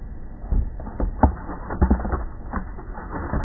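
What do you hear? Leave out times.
Handling noise of a clear plastic bottle cup held and scraped against tree bark over a trapped cicada: irregular scraping and crackling clicks. The sound is muffled.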